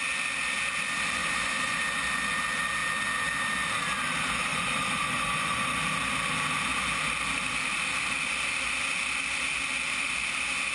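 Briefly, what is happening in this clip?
Turbine engine of a CompARF Flash RC model jet running in flight, heard from a camera on the airframe: a steady high whine over rushing airflow noise.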